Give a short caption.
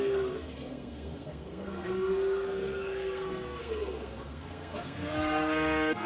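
Young bull calves mooing repeatedly: about four long, fairly high-pitched calls one after another.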